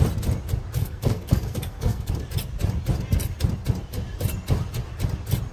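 Wooden pestle pounding papaya salad in a clay mortar: a steady run of dull knocks, about three strokes a second.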